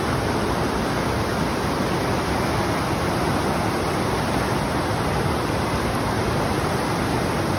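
Fast mountain stream rushing over boulders: a loud, steady rush of whitewater.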